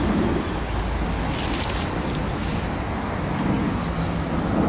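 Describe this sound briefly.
Steady high-pitched insect chorus over a low, steady rumble.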